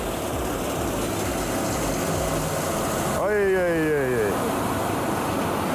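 Car rear wheel and tire, driven through the drivetrain on a raised axle, spinning down from very high speed with a steady rushing noise over the engine. A short falling whine comes a little past halfway.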